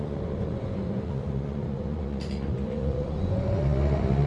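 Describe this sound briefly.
Scania L94UB bus's diesel engine and driveline heard from inside the passenger cabin while under way: a whine climbs in pitch.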